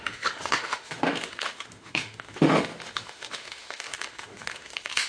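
Blind-bag toy packaging being opened by hand: a crinkly green foil packet crackling and rustling as it is pulled apart, with a louder crinkle about two seconds in.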